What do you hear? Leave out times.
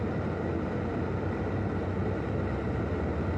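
Steady engine and tyre noise heard from inside a car's cabin while driving on a snow-covered road, an even low rumble that does not change.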